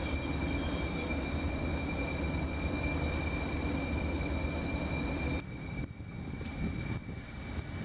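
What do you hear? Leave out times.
Steady, loud machinery and wind noise at sea in several blocks that change abruptly.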